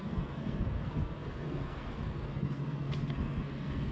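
Wind buffeting the microphone, with a steady low hum underneath that grows stronger partway through.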